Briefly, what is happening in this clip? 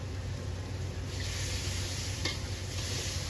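Shrimp and sauce sizzling in a wok while a cook stirs with a metal wok spatula that scrapes and clicks against the pan several times.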